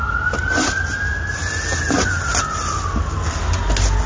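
An emergency-vehicle siren wailing, its pitch rising slowly for about two seconds, falling for the next two and starting to rise again at the end. A few short clicks and crackles come from plastic wrap being cut.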